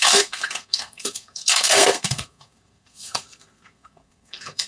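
Trading-card pack wrapper being torn open and crinkled in short rustling bursts, strongest at the start and about two seconds in, followed by a few faint rustles as the cards are handled.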